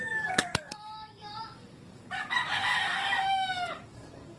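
A rooster crowing: one long call of about a second and a half, beginning about two seconds in and falling at the end, after a shorter call and two sharp clicks in the first second.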